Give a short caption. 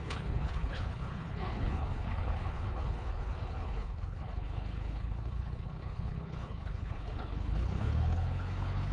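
An old forklift's engine running under load while it lifts and carries a truck. The engine revs up and down.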